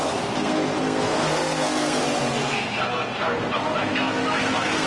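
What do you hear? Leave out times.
Pack of stock car engines running hard around an oval track, loud and continuous, their pitch rising and falling as the cars pass through the turns.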